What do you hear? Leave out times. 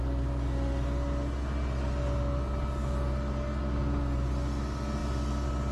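Caterpillar 306 mini excavator's diesel engine running steadily at working speed while the bucket digs a trench in clay, heard from the operator's seat. A steady whine sits over the low engine rumble.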